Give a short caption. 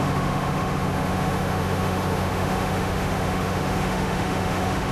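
Alexander Dennis Enviro 500 double-decker bus's diesel engine running steadily at highway speed, heard from inside the lower deck, with a drone of road noise.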